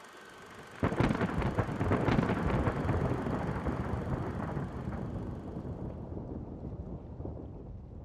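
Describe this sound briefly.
A faint steady background.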